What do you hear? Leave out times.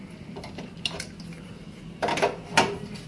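Metal clicks of two spanners working a brass compression nut on a heater's service valve as it is tightened onto the copper pipe.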